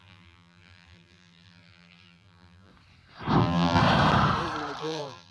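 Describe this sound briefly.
The burning fuse of a small clay pot packed with cut match-stick heads sputters faintly.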